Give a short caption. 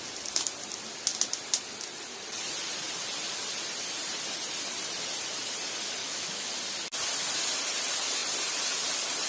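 Waterfall rushing.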